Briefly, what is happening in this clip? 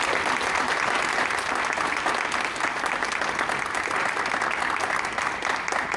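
A small audience clapping steadily.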